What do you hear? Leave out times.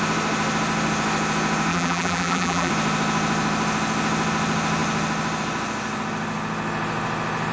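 A boat's inboard engine running at a steady low speed, a continuous hum under way.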